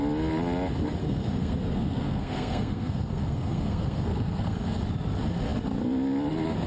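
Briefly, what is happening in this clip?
Husqvarna dirt bike engine ridden under load, revving in repeated rising surges as the throttle is opened and easing off between them.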